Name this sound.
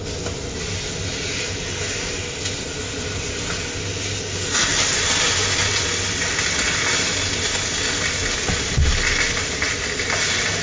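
frying meat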